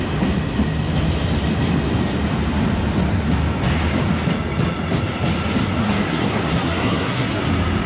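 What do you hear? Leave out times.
Freight train hauled by a locomotive passing close by: a loud, steady rumble of wheels on rail with rattling and clacking from the wagons.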